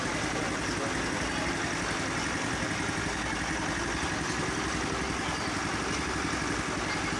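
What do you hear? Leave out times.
Kymco Agility 50's 50cc four-stroke single-cylinder scooter engine running with a rapid, even pulse.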